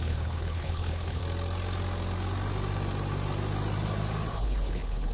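Swaraj 744 FE tractor's three-cylinder diesel engine running steadily while it hauls a heavy straw load. Its note drops lower about four and a half seconds in.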